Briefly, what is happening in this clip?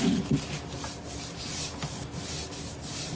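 A paintbrush rubbing against a wooden frame in short scratchy strokes.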